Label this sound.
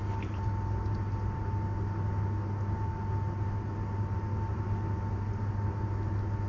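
hum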